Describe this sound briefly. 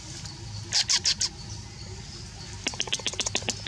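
A small animal or bird calling with two quick runs of sharp chirps.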